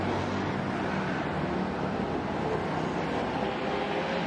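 Steady road-traffic noise: a coach's diesel engine as it turns off the road, with a motorbike and a light box truck driving past close by. The engine hum and road noise hold at an even level throughout.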